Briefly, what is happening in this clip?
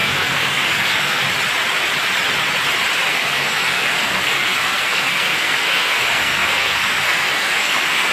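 Heavy rain pouring steadily, splashing onto wet pavement and into puddles, a dense, even hiss.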